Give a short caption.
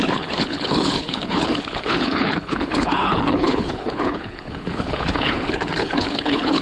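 Mountain bike ridden down a rough dirt trail: tyres crunching over dirt and roots, with a dense, irregular clatter of chain and frame rattle and wind rushing on the microphone.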